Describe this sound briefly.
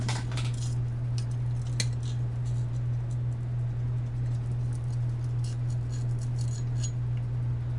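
Small metal and plastic parts of a robot-car chassis kit clicking and clinking as they are handled.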